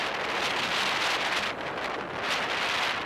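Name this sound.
wind noise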